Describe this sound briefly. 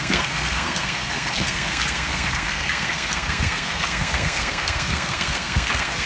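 Steady rain falling, a constant hiss with scattered patter, mixed with scratching as a German Shepherd digs and claws at a wooden board on wet ground.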